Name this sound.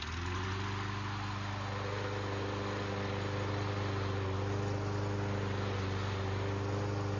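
lawn mower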